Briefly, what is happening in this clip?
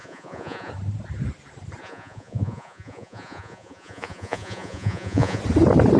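Wind rushing over a camera microphone during a fast downhill run on snow.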